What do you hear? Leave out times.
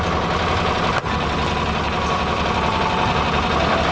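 John Deere farm tractor engine running steadily at low speed.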